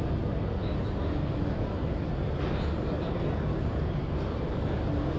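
Steady background din of a busy exhibition hall: a low rumble with faint indistinct voices, and a short steady hum near the end.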